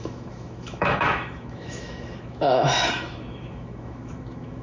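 A drinking glass is set down on a stone countertop, with clinks and knocks of glass and plates about a second in. A brief vocal sound follows about two and a half seconds in.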